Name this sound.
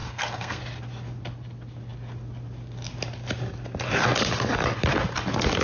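plastic wrapping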